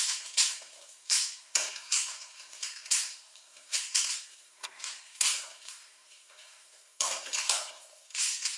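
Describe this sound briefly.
A 3x3 Rubik's cube being turned one-handed in a speedsolve: rapid runs of sharp plastic clicks as the layers snap round, in bursts broken by short pauses.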